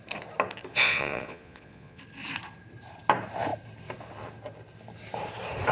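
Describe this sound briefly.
Hands working at the lid of a small plastic toy canister: scattered clicks, short scrapes and rubbing of plastic against plastic.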